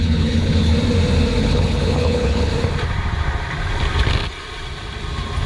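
Steady low rumble of engine and airflow noise inside a C-17 Globemaster's cargo hold in flight. It drops in level about four seconds in, then builds again.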